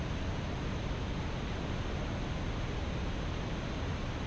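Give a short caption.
Loud, steady rush of falling water from Iguazu Falls, an unbroken wash of noise with no let-up.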